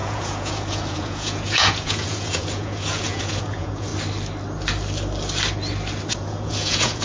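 Hands handling a minced meat mixture, with light rustles and small clicks, and one sharp tap or knock about one and a half seconds in, over a steady low hum.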